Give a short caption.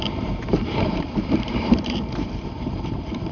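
Dog sled moving through deep fresh snow: a steady shushing of the runners and the dogs' feet in the snow, with a few sharp clicks and knocks.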